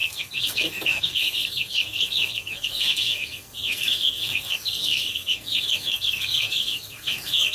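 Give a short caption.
Young chicks peeping in a continuous chorus of rapid, short, high-pitched cheeps.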